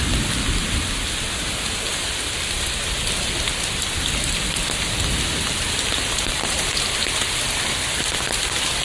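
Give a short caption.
Steady rain, with large drops tapping sharply and irregularly on an umbrella overhead.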